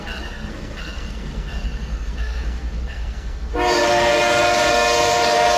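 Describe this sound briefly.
Diesel locomotive's multi-chime air horn sounding two long blasts.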